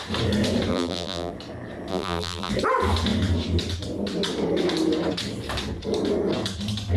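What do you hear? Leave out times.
A Belgian Malinois growling during rope tug-of-war, in long rough stretches broken by brief pauses, with scuffing and clicks from the struggle.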